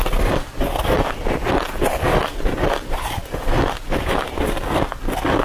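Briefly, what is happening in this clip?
Close-miked crunching of blender-shaved ice being bitten and chewed.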